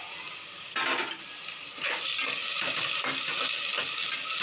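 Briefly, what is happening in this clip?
Metal spatula scraping and clacking against the inside of a pressure cooker while chopped onions, curry leaves and green chillies are stirred in sizzling oil.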